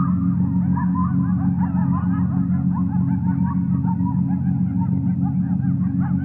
Bartlett, CA, USA - Coyotes Howling with Aeolian Harp in Background
Metabolic Studio Sonic Division Archives:
Recording of a coyotes howling outside abandoned factory next to a large silo turned into an Aeolian Harp. Background droning tones are the harp itself which is a series of metal strings running along side the outside of silo. Two microphones are placed in abandoned factory and near the aeolian harp/silo